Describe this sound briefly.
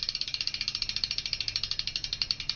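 DT Swiss 370 rear hub's 3-pawl freehub clicking as the wheel freewheels: a fast, even buzz of ticks.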